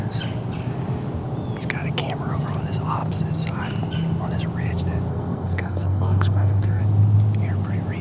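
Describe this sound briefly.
A man whispering in short hushed phrases.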